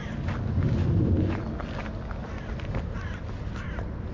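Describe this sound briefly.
Crows cawing again and again in short calls over a low outdoor rumble.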